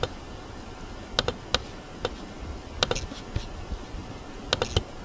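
Computer mouse clicking: about ten sharp single clicks at irregular intervals, a few in quick pairs, over a steady hiss.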